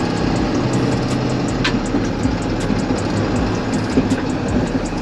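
Box truck's engine running at low speed with a steady drone, heard from inside the cab, as the truck creeps across a parking lot.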